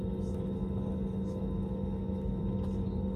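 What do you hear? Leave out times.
Steady hum of an Airbus A320neo taxiing, engines at idle, heard inside the cabin.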